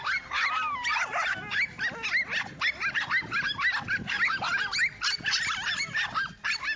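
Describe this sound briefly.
A pack of dogs barking fast and without pause, the barks of several dogs overlapping.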